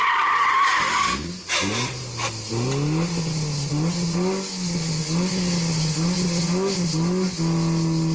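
Renault Mégane coupé rally car's tyres squealing through a hairpin. Its engine then pulls away, the revs rising and dropping repeatedly before holding steady, with a second short tyre squeal near the end.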